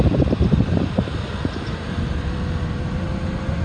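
A 2001 Toyota Avalon's 3.0-litre V6 idling, heard from inside the cabin with the air-conditioning blower running; the seller says the engine has a slight misfire. A faint steady whine joins about halfway through.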